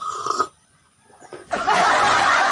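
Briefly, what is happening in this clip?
A man slurping coffee from a glass in three short sips.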